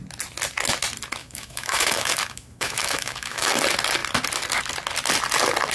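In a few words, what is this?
plastic packaging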